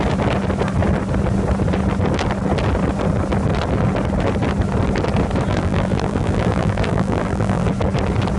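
Wind buffeting the microphone over the steady drone of a motorboat's engine running at speed while towing a barefoot water-skier.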